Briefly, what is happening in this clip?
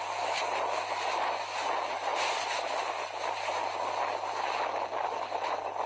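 Whirlwind (tornado) roaring at close range: a loud, steady rush of wind and blowing debris, with a few sharp knocks.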